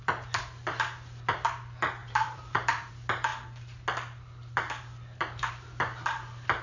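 Table tennis rally: a ping-pong ball clicking off the paddles and the table about four times a second.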